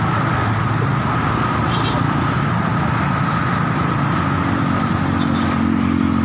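Steady road traffic noise from cars and motorcycles passing on a busy road, with a nearby engine's hum coming in about four and a half seconds in.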